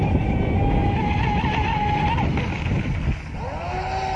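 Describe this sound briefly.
Atomik Barbwire XL RC speedboat running fast on a 3S LiPo, its electric motor giving a high, steady whine that creeps up in pitch.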